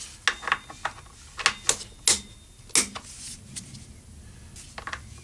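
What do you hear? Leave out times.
Torque wrench tightening the front fork axle pinch bolts: a run of short, sharp metallic clicks.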